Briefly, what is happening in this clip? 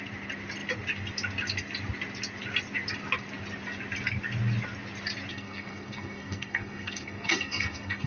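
Breaded rolls deep-frying in hot oil: a steady patter of small crackles and pops.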